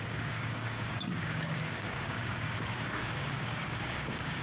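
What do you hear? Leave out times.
Stir-fry of meat and water spinach sizzling steadily in a wok. A few sharp clicks of a metal spatula against the pan come through.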